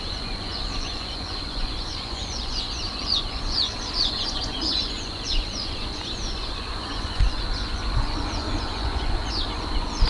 Srem, Puchalski's urban park near the hospital, swamps - swamps in the summer morning
recorder early morning, birds and insects were very active, but h4n mics didn't get the detalis as well all the stereo image. as if the air was trembling from all the noise. unfortunately inevitable car sounds in the background
4 July 2010, ~04:00